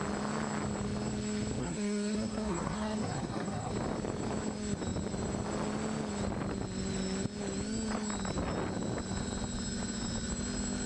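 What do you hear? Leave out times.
Remote-controlled drone's electric motors and propellers running in flight, heard from the drone's own camera: a steady hum whose pitch dips and rises with the throttle.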